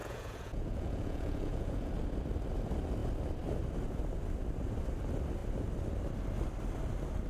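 Royal Enfield Himalayan motorcycle pulling away and riding, its engine buried in a loud, rough wind rumble on the helmet microphone that jumps up about half a second in and then holds steady.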